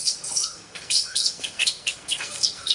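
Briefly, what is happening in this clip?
Newborn macaque crying in distress.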